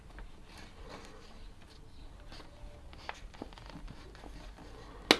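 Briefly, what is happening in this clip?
Paracord being pulled through the loops of a woven knot mat, the cord rubbing and rasping against itself in short, irregular strokes as the working end goes over two and under two.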